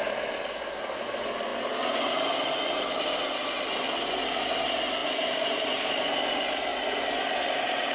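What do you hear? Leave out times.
ScaleART MAN 6x6 RC dump truck running as it climbs and crosses sand slopes.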